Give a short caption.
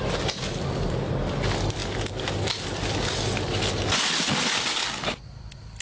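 Close rustling of leaves and twigs with many sharp cracks and snaps as clusters of berries are pulled off a fruit tree by hand.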